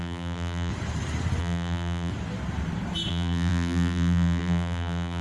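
Outdoor street ambience: a steady background of traffic noise with faint voices, a low rumble swelling a little past the middle, and one short high squeak about three seconds in.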